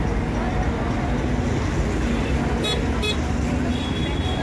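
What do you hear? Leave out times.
Busy street noise: a crowd of people talking over a steady traffic rumble, with a few short car-horn toots scattered through it.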